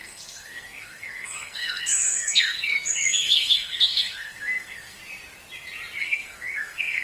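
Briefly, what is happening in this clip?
Outdoor birdsong: several small birds chirping and calling over one another in dense bursts, with quieter gaps between.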